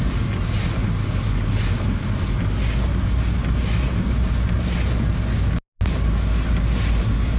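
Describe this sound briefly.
Steady low rumble of a car driving, heard from inside the cabin.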